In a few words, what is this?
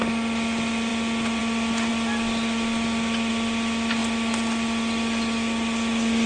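drone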